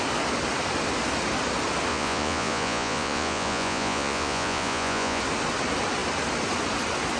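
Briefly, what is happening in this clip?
Heavy rain falling: a steady, dense hiss with no letup.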